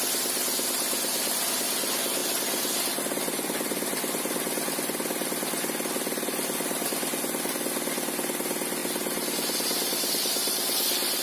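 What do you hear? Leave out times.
Engine-driven circular saw bench, its blade modified for ripping fibrous timber, running continuously while a long plank is fed through it lengthwise.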